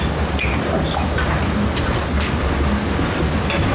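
Carom billiard balls rolling on the cloth, with a few faint sharp clicks about a second apart as the balls knock together.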